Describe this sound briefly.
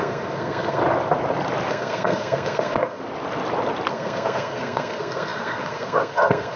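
Distant aerial firework shells bursting in sharp, irregular bangs.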